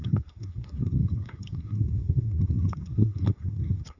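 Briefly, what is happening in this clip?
Gusting wind and water noise around an open outrigger boat at sea, with small ticks and rubbing as a fishing handline is hauled in by hand.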